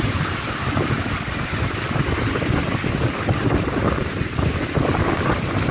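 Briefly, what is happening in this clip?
Rough sea in a gale: waves breaking and surging against a rock-armour breakwater.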